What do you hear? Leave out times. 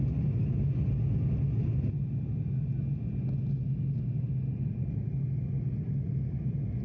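Jet airliner cabin noise during the climb: a loud, steady rumble of engines and airflow.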